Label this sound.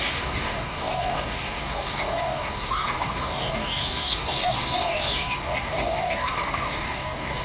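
dove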